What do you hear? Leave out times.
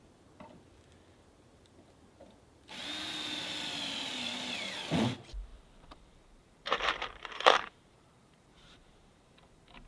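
Power drill driving screws into deck boards.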